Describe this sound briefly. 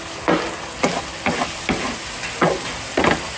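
Spatula scraping and knocking through a thick black sticky-rice (biko) mixture in a nonstick frying pan, over a steady sizzle as the mixture fries.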